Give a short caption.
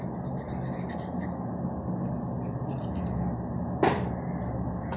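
A kitchen knife scoring raw tilapia, giving faint small scraping and cutting clicks against the scaled skin.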